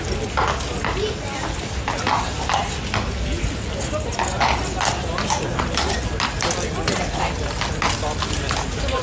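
A cavalry horse's shod hooves clip-clopping on stone paving as it shifts and steps out of its sentry box: irregular strikes that come more often in the second half.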